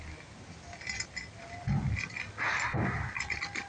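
Maize being shelled by twisting a cob through a manual tube maize sheller: scattered clicks and light rattles of kernels breaking off and falling. Two dull knocks come about two and three seconds in.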